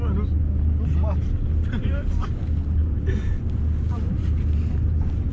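Steady low rumble of a passenger minibus on the move, its engine and road noise heard from inside the cabin, with passengers' voices over it.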